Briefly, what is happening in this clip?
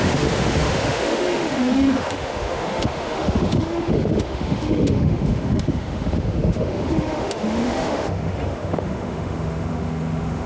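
Ocean surf breaking and washing in over the shallows, with faint voices calling out now and then.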